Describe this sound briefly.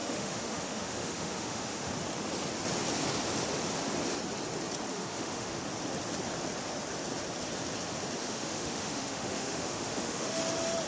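Muddy flash-flood water from a wadi in spate, rushing and churning across the road in a steady, loud rush.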